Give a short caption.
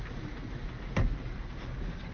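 Water jets and cloth washing equipment of a Belanger tunnel car wash pounding on the car, heard from inside the cabin as a steady rushing rumble.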